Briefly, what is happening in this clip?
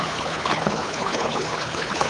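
Water washing and gurgling among shoreline rocks, a steady trickling and splashing with no bird calls.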